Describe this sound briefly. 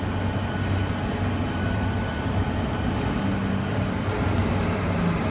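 Steady running noise of a common rail injector test bench: a continuous low hum under an even mechanical hiss.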